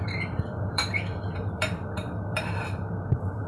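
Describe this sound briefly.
Scattered light clinks and knocks as shallots, garlic and bay leaves are dropped by hand into a plastic blender jar and the plate taps against it, two of them sharper than the rest. A steady low hum runs underneath.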